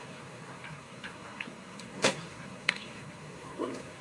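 Recurve bow shot: a single sharp twang of the string as the arrow is loosed about two seconds in, followed about half a second later by a fainter, sharp click of the arrow striking the target.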